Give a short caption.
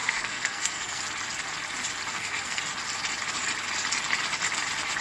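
Chicken curry simmering in a pan: a faint, steady bubbling hiss.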